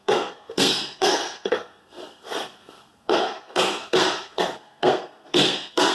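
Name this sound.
tap shoes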